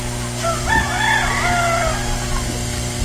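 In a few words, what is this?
rooster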